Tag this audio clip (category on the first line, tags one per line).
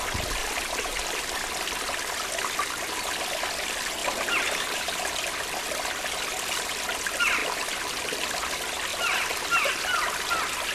Soundscapes > Nature
birds
field-recording
forest
nature
waterfall
woodland
woods